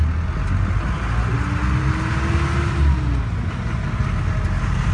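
Jeepney's engine and road noise heard from inside the cabin while driving: a loud, steady low rumble.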